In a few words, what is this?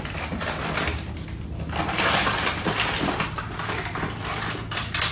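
rustling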